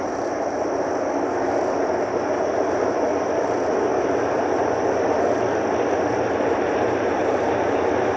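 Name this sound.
diesel locomotive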